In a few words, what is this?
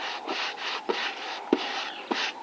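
rubbing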